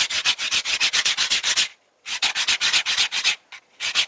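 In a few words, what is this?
sandpaper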